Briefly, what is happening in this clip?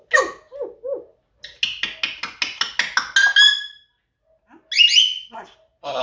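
African grey parrot vocalizing: a few short croaky calls.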